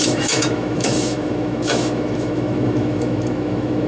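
A plastic drafting triangle and steel rule being handled and slid on paper: a short scrape at the start, a sharp click about half a second in, a brief sliding rasp about a second in and a light tap near two seconds, over a steady low hum.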